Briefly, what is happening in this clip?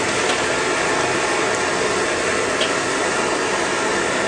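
A few sharp metal clinks of a spatula against plates and the wok.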